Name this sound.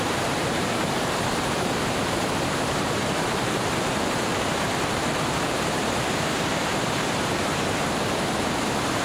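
wind noise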